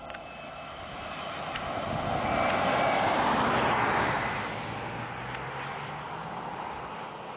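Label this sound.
pickup truck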